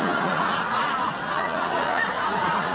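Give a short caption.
Laughter from several people at once, dense and continuous, with overlapping chuckles and snickers.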